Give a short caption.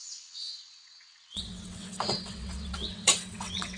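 Small birds chirping over and over in the background.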